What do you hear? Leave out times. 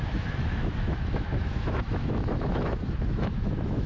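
Wind buffeting the microphone of a camera riding along on a moving bicycle: a loud, steady rumble with scattered short knocks.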